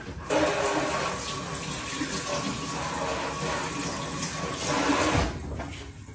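Kitchen faucet running as hands are rinsed under it, the water turned on about half a second in and shut off near the end.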